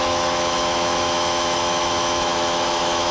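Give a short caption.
Harbor Freight McGraw 3-gallon, 1/3 HP oil-free pancake air compressor running, filling its empty tank toward 60 PSI. A loud, steady motor-and-pump drone whose pitch sinks slowly as the pressure builds.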